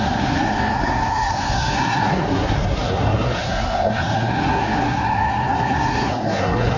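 FPV quadcopter's brushless motors whining, the pitch wavering up and down with the throttle. Near the end the pitch falls steeply as the throttle is cut, then starts climbing again.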